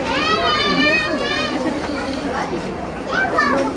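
Children's high-pitched voices calling out over a steady background of crowd chatter, with one long wavering call near the start and a shorter one near the end.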